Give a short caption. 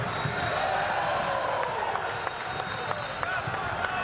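Live gym sound of a basketball game: steady indistinct chatter from players and spectators, a basketball dribbling on the hardwood court, and short high squeaks scattered throughout, typical of sneakers on the court.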